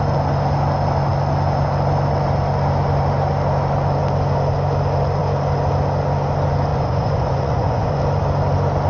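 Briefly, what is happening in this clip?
Cockpit noise of a light aircraft in cruise: the Corvair 3.0 air-cooled flat-six and propeller drone steadily, with airflow hiss and a thin, steady high whine over the top.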